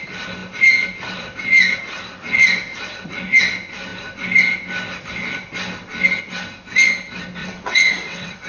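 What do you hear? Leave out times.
Round needle file rasping back and forth in the hole of a thin steel bracket held in a vise, enlarging the hole into a slot.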